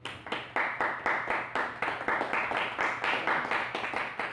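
A small group of people clapping their hands in applause, starting about a quarter second in and keeping an even beat of about four claps a second.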